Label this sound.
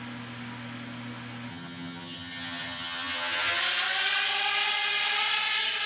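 drone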